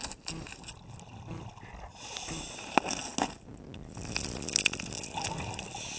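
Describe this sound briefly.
Underwater sound of a scuba dive: a diver breathing through a regulator, with gurgling exhaled bubbles.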